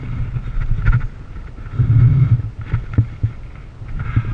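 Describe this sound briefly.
Mountain bike riding a rough dirt trail, heard from a bike- or rider-mounted camera: a continuous uneven rumble from the tyres and frame over the ground, with a faint steady whine and a few sharp knocks as the bike hits bumps.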